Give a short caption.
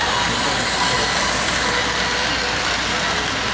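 HO scale TYCO model train running along its layout track: a steady rolling rattle of the wheels on the rails, with a faint motor whine.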